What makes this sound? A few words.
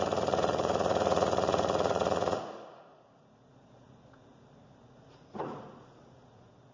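hydraulic press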